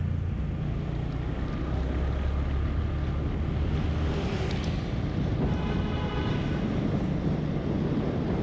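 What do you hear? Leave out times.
Honda MSX 125's small single-cylinder four-stroke engine running under way, its low note rising and falling with throttle and gear changes, under steady wind rush on the microphone.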